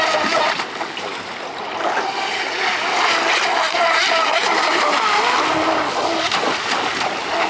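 Brushless electric RC speedboat running fast across the water, its motor whine wavering up and down in pitch with the throttle over the hiss of its spray. It drops briefly about half a second in, then picks up again.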